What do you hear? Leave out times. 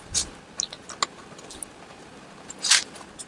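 Sharp plastic clicks and scrapes as a plastic pry tool and fingers work along the seam of a Mac Mini's aluminium case, prying at the clips that hold the bottom cover.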